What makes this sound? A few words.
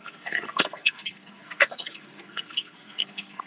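paper clip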